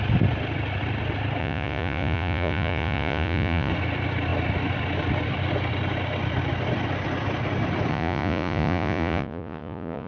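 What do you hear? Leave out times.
Steady engine and road noise of a vehicle driving along a road.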